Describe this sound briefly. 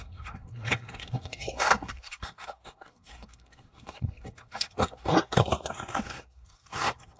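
Packaging being handled while unboxing: a cardboard shipping box opened and bubble wrap rubbed and pulled. Irregular scraping, rustling and crinkling in uneven bursts throughout.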